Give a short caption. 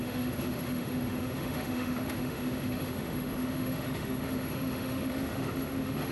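Steady drone of a truck driving at cruising speed, heard from inside the cab: a constant engine hum under an even wash of road and wind noise.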